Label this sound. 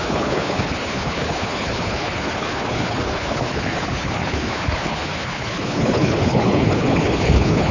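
ocean waves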